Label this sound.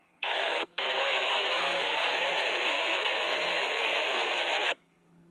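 scanner radio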